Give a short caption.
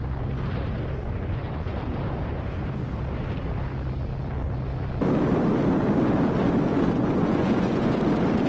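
Wind rushing over the microphone of a moving motor scooter, over a steady low engine hum.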